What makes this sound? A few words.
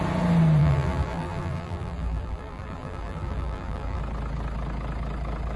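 truck engine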